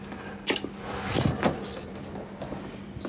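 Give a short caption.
Scattered rustles, clicks and soft thuds of people moving and handling each other at close quarters, over a faint steady low hum.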